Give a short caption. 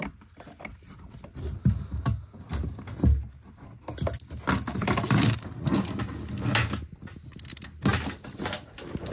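Plastic fuel pump module of a 2007 Dodge Magnum being worked loose and lifted out of the fuel tank by hand.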